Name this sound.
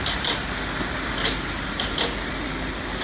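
packaging machine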